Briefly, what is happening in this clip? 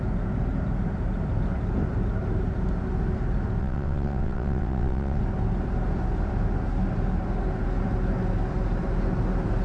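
Steady low rumble of a large car ferry's engines and funnel machinery, heard on the open deck.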